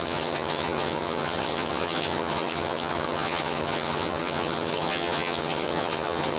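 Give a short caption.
Steady rain falling, with many individual drops pattering on a surface.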